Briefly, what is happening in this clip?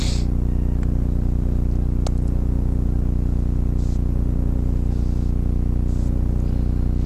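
Sharp clacks and clicks in quick irregular clusters.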